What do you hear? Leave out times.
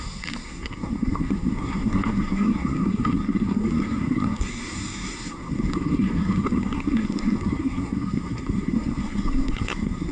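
Scuba breathing heard through an underwater camera housing.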